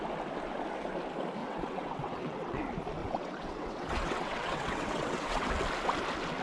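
River water rushing over rocks, a steady hiss that gets louder about three and a half seconds in.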